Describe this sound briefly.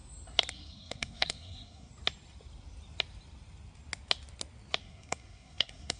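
Kitchen knife dicing raw turkey on a cutting surface.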